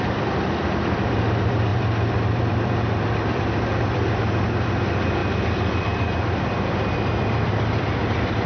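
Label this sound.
diesel locomotive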